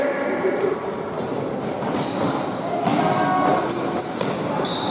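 Basketball being dribbled on a hall court, with many short, high squeaks of players' shoes on the floor.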